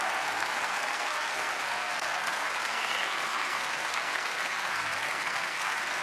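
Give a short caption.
Large audience applauding steadily, with a few faint voices calling out over the clapping.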